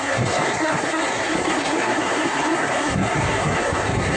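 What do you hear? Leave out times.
Metal lathe running steadily while turning down the spray-welded coating on a hydraulic screw shaft.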